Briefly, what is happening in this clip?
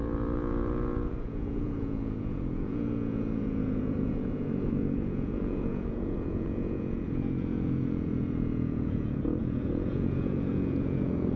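Honda CRF250 Rally's single-cylinder engine running steadily under way, heard from the rider's seat.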